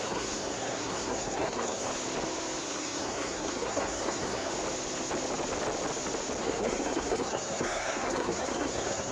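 Boat engine running steadily while the boat is under way, with wind buffeting the microphone and water rushing past the hull.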